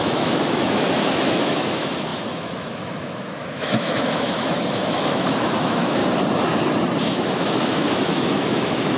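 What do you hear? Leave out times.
Ocean surf: waves breaking and washing up a sandy beach in a continuous rush.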